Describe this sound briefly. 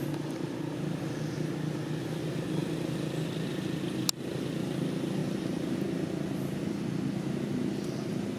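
Steady low engine drone, like idling or passing motor vehicles.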